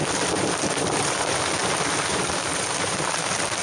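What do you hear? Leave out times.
Steady rain falling.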